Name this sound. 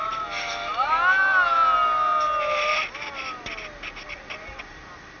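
people exclaiming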